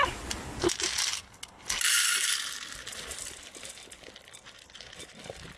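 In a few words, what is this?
cat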